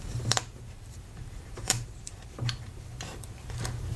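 Fountain pens being handled on a paper-covered desk: a few light clicks and taps of pen barrels, the sharpest about half a second in and just before two seconds.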